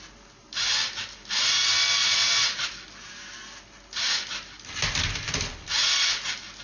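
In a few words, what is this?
robot motor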